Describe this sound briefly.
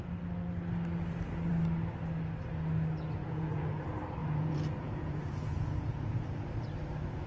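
Airbus A340-300's four CFM56 turbofans heard at a distance as the airliner rolls out on the runway after landing: a steady jet rumble with a low hum that wavers in level.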